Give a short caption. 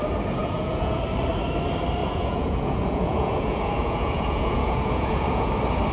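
Oslo Metro MX3000 train running through a tunnel, heard from inside the car.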